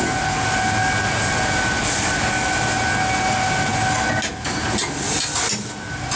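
Car assembly-line machinery running: a steady mechanical noise with a constant whine, rolling like a conveyor. A few sharp clanks and knocks come about four seconds in.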